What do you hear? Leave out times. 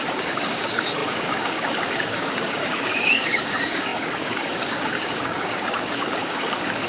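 River water running over rocks: a steady rushing and trickling.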